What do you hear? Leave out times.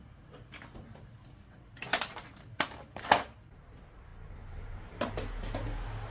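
Scrap metal parts being handled.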